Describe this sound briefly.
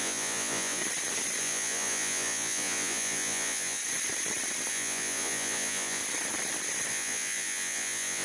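Compressed air hissing steadily through a venturi-type cooling-system vacuum refill tool as it draws a vacuum on the car's cooling system before refilling. The loud hiss.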